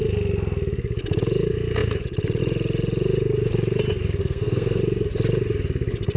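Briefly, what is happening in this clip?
Coolster 70cc pit bike's small single-cylinder four-stroke engine running under throttle.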